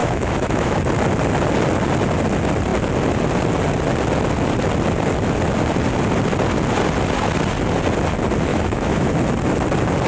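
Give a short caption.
Wind rushing over the microphone of a Honda CTX1300 motorcycle cruising at steady road speed, with its V4 engine and tyre noise underneath. The sound stays even, with no gear changes or revving.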